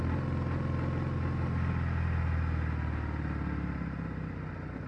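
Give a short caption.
BMW R1100R's air/oil-cooled flat-twin boxer engine running steadily under way, picked up by a microphone under the seat.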